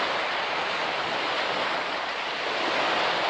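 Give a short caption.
Small waves washing onto a shore.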